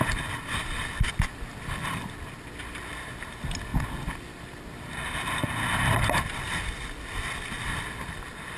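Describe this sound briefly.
Deck ambience of a boat at sea.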